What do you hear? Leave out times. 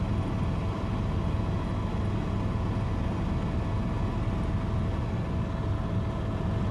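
Tour helicopter in level flight heard from inside the cabin: a loud, steady drone of rotor and engine with a constant whine over it.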